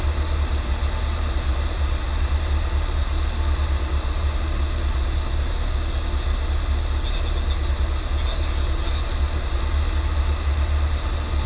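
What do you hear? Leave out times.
Steady drone of a Cessna 172's piston engine and propeller heard from inside the cabin, on final approach to landing.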